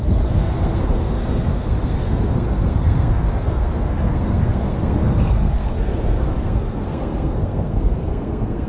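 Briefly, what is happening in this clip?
Wind buffeting the microphone: a steady low rumble that rises and falls a little with the gusts.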